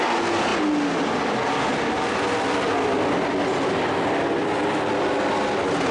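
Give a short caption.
Several dirt-track race trucks running together around the oval, their engines a steady, loud mix of overlapping tones that shift a little in pitch as the pack goes by.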